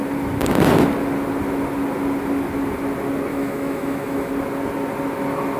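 Laboratory roller-type magnetic separator running, its electric drive motor giving a steady hum while the belt turns. A little over half a second in, a brief loud burst of noise cuts across the hum for under half a second.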